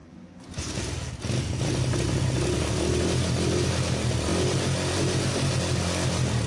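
Honda Win motorcycle engine being kick-started. It catches about a second in and then runs steadily. It fires now that its fuel-soaked spark plug has been dried and the flooded combustion chamber cleared.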